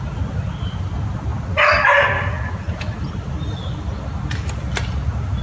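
A dog barking twice, loudly, about one and a half seconds in, followed by a few faint clicks.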